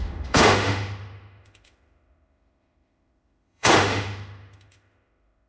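1923 Colt Single Action Army revolver firing .45 Colt: two single shots about three seconds apart, each a sharp report followed by about a second of ringing decay.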